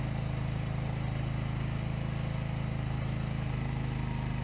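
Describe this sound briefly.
Regon R1 firewood processor's engine running steadily at a constant speed.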